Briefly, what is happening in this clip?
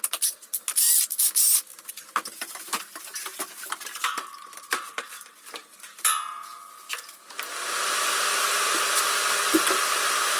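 Cordless drill driving screws into a wooden wall cleat in short bursts, among knocks and clicks of handling.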